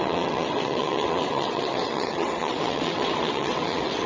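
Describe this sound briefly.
Freight train of open-top hopper cars rolling past a level crossing: a steady noise of steel wheels on the rails.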